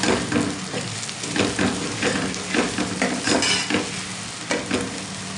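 Sliced onions sizzling in hot oil in a metal pot while a slotted metal spatula stirs and scrapes them in repeated short strokes, browning them toward golden brown. A sharp knock of the spatula against the pot comes just before the end.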